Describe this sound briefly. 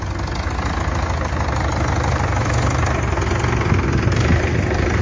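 MTZ-82 tractor's four-cylinder diesel engine running under load in deep mud, its level swelling and easing.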